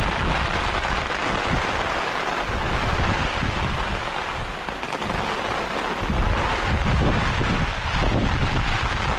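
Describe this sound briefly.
Heavy rain falling steadily, a dense hiss of drops.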